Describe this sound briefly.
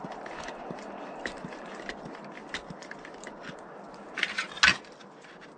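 Handling of a camp stove and its red fuel bottle in snow: scattered sharp clicks and crunches over a steady low hiss.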